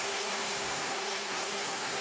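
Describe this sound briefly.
Wet/dry shop vacuum running steadily while sucking spilled water off the floor.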